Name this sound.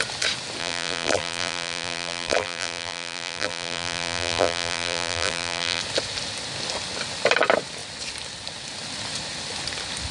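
knife chopping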